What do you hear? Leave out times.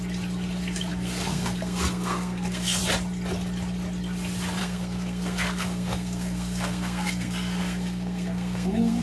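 Cardboard box being opened and handled by hand: flaps folding back and scraping.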